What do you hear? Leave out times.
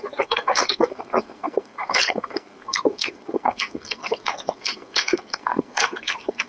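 A person slurping thick wheat noodles, close-miked.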